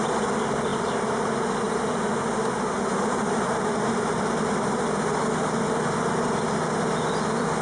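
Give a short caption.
Many Buckfast honey bees flying around their hive, making a dense, steady buzzing hum. The beekeeper hopes this is a mass orientation flight of young bees rather than a swarm.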